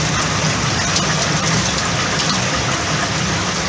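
Steady heavy rain falling, an even hiss with faint scattered patters.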